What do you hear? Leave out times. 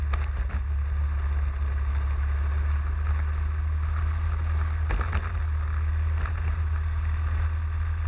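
Racing kart engine running hard on track.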